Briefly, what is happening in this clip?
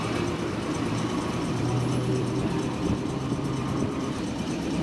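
Historic streetcar running along its track, heard from inside the wooden car.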